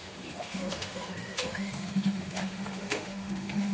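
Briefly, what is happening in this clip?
A steady low hum with many scattered clicks and ticks, which stops suddenly near the three-quarter mark. After it, a plastic basket of mushrooms is set down on a table with a few knocks.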